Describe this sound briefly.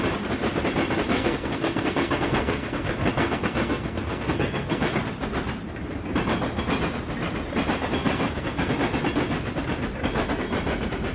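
Freight train cars passing: the steady rumble of steel wheels on the rails, with a fast run of clickety-clack from the wheels over the rail joints.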